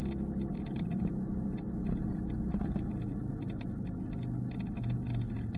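Wind and road noise rumbling on the microphone of a riding electric scooter, loud and steady, with short irregular crackles and a few low held tones as from nearby traffic.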